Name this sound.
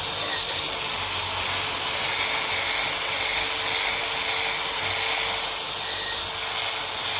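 surface conditioning tool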